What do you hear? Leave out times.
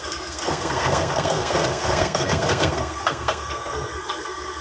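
Chili crab frying in a wok over a gas burner.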